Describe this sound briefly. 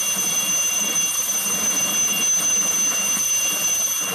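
Helicopter in flight: a steady high whine over a continuous rushing engine and rotor noise.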